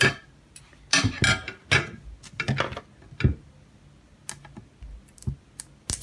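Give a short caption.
Irregular short clicks and crackles of double-sided tape and a clear plastic sleeve being handled and pressed down on a glass craft mat.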